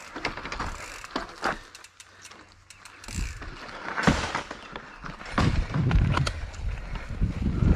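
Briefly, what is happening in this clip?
Mountain bike ridden over rough trail, with irregular rattling clicks and knocks from the bike and ground.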